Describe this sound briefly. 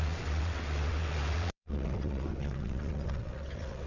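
Motorboat engine running steadily under way, with rushing wake water and wind.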